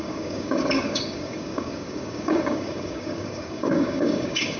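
Tennis rally on a hard court: racquets striking the ball and the ball bouncing, a string of sharp knocks every second or so.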